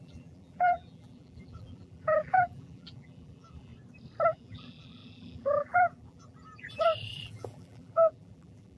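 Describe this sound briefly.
Birds calling.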